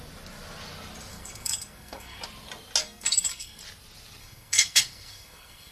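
Steel slotted spoon clinking against steel utensils a few times, the two sharpest clinks about five seconds in as it is laid down, over a faint low hum.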